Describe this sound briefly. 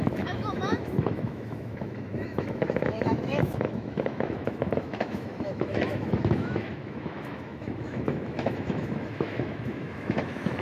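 Fireworks and firecrackers going off all around: a dense, irregular crackle of pops with louder bangs scattered through it, and voices talking now and then.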